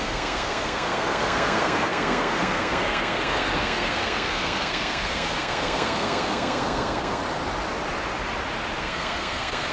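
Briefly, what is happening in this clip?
Ocean surf breaking and washing up the shore, a continuous rushing that swells and eases as each wave comes in.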